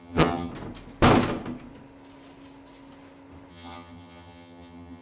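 An apartment's front door being shut, making a few sharp knocks, the loudest about a second in. A faint steady hum follows.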